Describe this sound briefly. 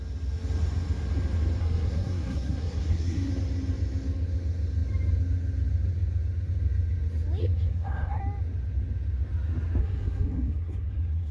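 Amtrak Coast Starlight pulling into a station.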